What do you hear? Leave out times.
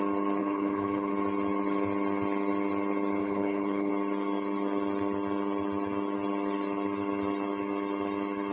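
Leica RTC360 laser scanner running a scan pass, its rotating head and spinning mirror giving a steady hum of several pitches with a thin high whine above it.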